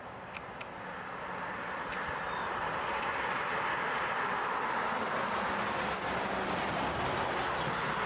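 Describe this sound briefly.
Heil automated side-loader garbage truck driving past.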